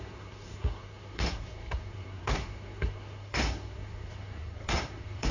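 Meat cleaver chopping through lamb shanks above the joint onto a plastic cutting board: a run of sharp chops, roughly one a second, some lighter than others.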